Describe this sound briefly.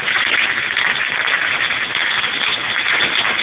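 Salmon fillet frying skin-side down in hot olive oil: a faint, steady sizzle full of fine crackles and pops as the skin sears and loosens from the flesh.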